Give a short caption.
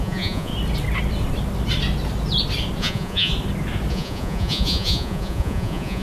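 Small birds chirping outdoors, many short calls in quick irregular succession, over a steady low background rumble.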